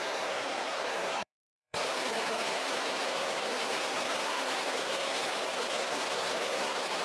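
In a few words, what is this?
stream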